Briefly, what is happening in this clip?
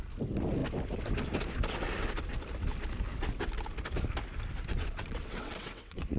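Mountain bike descending a dirt singletrack at speed, heard from a chest-mounted action camera: wind buffeting the microphone, with tyres rolling on dirt and the bike clattering over bumps.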